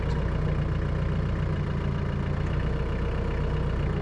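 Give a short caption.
Branson 3725 compact tractor's diesel engine running steadily after a cold start, heard from the driver's seat.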